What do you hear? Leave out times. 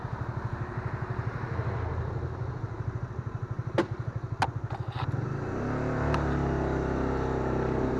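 Motorcycle engine running while being ridden along a narrow road, heard from on the bike, its pitch rising and falling with the throttle. A few sharp clicks and clatters stand out along the way.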